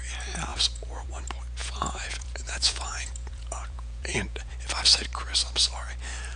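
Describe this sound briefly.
Short scratchy strokes of a stylus writing and erasing on a pen tablet, over a steady low electrical hum.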